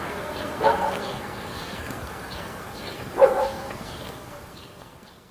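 A dog barks twice, about a second in and again about three and a half seconds in, over the rumble of a departing train that fades steadily away.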